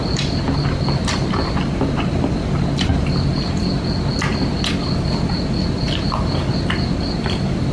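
Soft mouth clicks and smacks of someone chewing crab meat off a fried crab claw, scattered irregularly, over a steady high-pitched pulsing chirp in the background.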